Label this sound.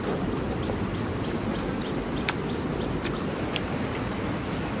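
outdoor ambience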